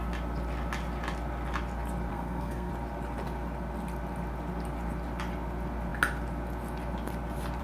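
Cats chewing corn kernels off the floor: soft wet chewing and small scattered clicks, with one sharp click about six seconds in, over a steady low hum.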